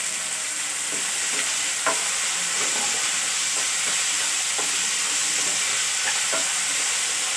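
Diced vegetables sizzling as they fry in a wok-style pan, with a wooden spatula stirring and scraping through them. A few sharp knocks of the spatula against the pan, the loudest right at the start and about two seconds in.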